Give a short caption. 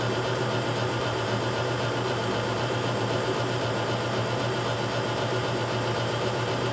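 Standard 80% gas furnace running in its heat-up stage: the combustion inducer motor running and the burners lit, a steady even hum. The indoor circulating blower is still off while the heat exchanger warms.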